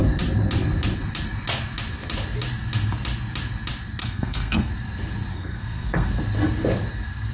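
A thump, then a run of about fifteen sharp, evenly spaced taps, about three a second, lasting some five seconds, followed by a few softer, scattered knocks.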